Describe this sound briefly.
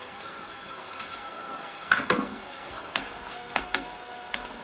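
Hot oil sizzling softly on freshly deep-fried puff pastry samosas, with scattered crackles and a few sharper pops.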